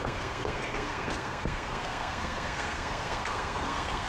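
Footsteps knocking on a wooden boardwalk, a few in the first two seconds and then stopping, over a steady outdoor wash of wind and distant beach voices.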